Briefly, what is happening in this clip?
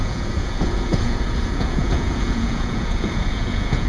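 Container wagons of a long freight train rolling past, a steady rumble with the wheels clicking over the rail joints.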